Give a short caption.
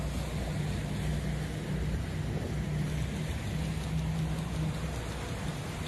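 Twin Mercury Verado outboard motors running steadily at cruising speed, a constant low drone under the rush of the churning wake water.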